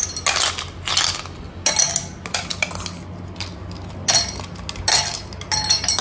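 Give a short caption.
Ice cubes dropped into two drinking glasses, clinking against the glass, while a spoon scoops and taps the ice in a bowl. The clinks come in an irregular series throughout.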